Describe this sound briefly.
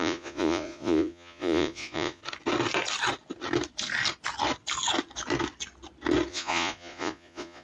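A person biting and chewing refrozen freezer frost ice.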